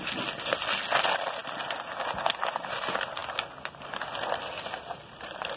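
Satin fabric and paper rustling and crinkling as hands fold and adjust a collar piece on a paper pattern, in irregular faint crackles.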